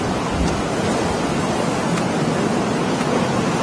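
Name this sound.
ocean surf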